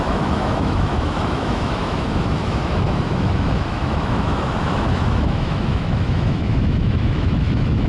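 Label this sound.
waves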